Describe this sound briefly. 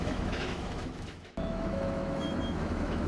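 City bus driving through town, heard from inside the cabin: a steady low engine drone with road and rattle noise.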